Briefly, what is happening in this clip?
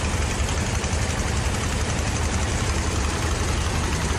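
An engine runs steadily with a low, even drone.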